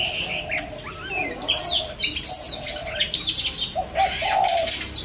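Several songbirds chirping and whistling in quick, varied sliding phrases, with a low call like a dove's coo repeating beneath them. A brief rustle comes near the end.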